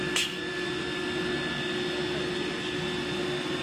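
Twin-spindle nesting CNC router running, a steady mechanical whine made of several held tones over a constant machine hum. A brief sharp burst of noise, the loudest moment, comes about half a second in.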